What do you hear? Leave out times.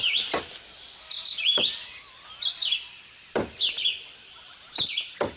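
Rainforest ambience.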